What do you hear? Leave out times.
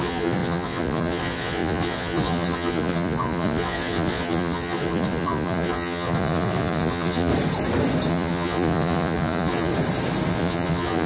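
Fuji SMT pick-and-place machine running: a steady mechanical whir and hiss with a high steady whine and rapid, irregular clicking as the machine works.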